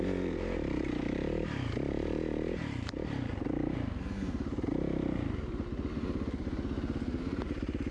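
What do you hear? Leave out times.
Off-road dirt bike engine under way on a rough trail, its pitch rising and falling repeatedly as the throttle is opened and closed.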